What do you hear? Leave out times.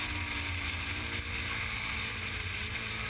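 Motorcycle engine heard from on board while riding, its revs climbing and dropping several times through the bends, with wind rushing over the microphone.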